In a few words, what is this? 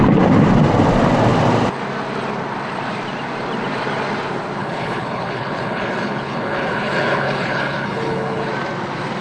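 explosion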